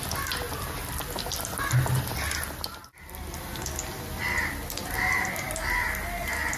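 Cutlets frying in hot oil, with scattered crackles. There is a brief break about two and a half seconds in, and after it a bird calls over and over in the background.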